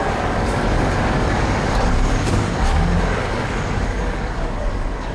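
Steady rumble and hiss of a truck running, with a few faint clanks and a sudden loud crash at the very end.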